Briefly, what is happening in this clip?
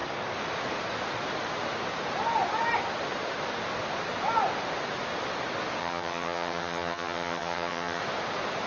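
Waterfall rushing steadily.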